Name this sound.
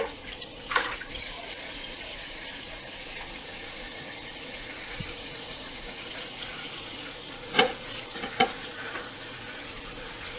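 water tap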